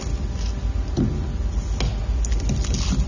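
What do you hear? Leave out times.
Clear plastic stretch film crinkling and rustling as it is pulled off a roll and laid taut over a plate.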